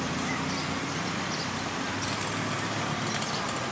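Steady road traffic noise: motor vehicles running with a continuous low hum.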